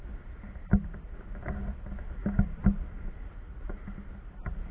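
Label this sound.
footsteps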